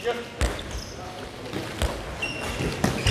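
A handball thudding on a wooden sports-hall floor, in irregular thuds starting about half a second in, with a few short, high shoe squeaks, echoing in the large hall.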